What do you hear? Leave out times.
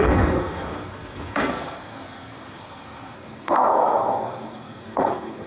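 Snooker balls and cue clicking.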